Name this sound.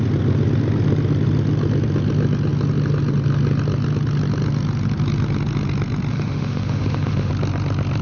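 aircraft engine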